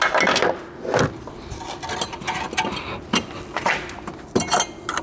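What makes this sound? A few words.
car strut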